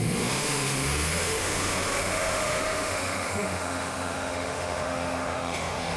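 Tuned 200cc automatic scooter drag bike (single-cylinder four-stroke) revving at the start line, then launching at full throttle: the engine note climbs and holds a steady high rev as the bike runs away down the strip. Near the end, short choppy revving blips start up again.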